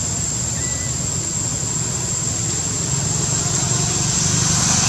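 Steady low rumble, growing louder from about three seconds in.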